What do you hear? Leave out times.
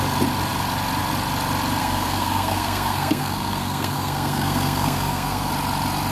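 Kölner 4 hp silent air compressor, several motor-pump heads on a 200-litre tank, running with a steady even hum, with a few brief clicks.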